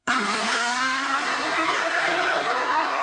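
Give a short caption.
A few light footsteps and knocks.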